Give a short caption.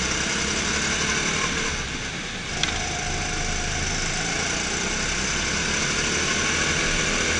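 Kart engines running at racing speed, heard from the driver's seat of one kart. The engine pitch rises and falls with the throttle through the corners, over a steady wash of engine and tyre noise.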